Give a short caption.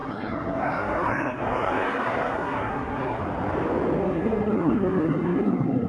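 Myasishchev M-55 Geophysica's twin turbofan engines at takeoff power during the takeoff roll and lift-off.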